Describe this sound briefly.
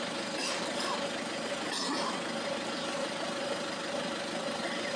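Small birds chirping over a steady low hum.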